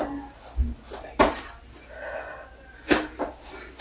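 Mostly quiet, broken by about four short, sharp breaths of a woman straining through plank-ups on a mat, the loudest about one and a half seconds in.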